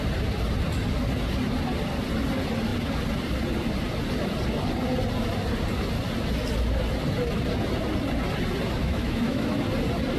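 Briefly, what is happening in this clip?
Steady murmur of many people talking at once, a crowd's chatter with no single voice standing out, and a few faint clicks.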